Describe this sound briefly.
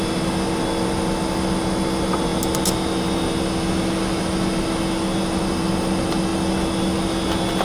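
Steady electrical hum with two low tones, and a few light clicks and taps from small parts and a screwdriver being handled on a workbench.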